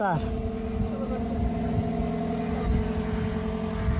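A car engine idling, a steady even hum. A man's word is heard at the start.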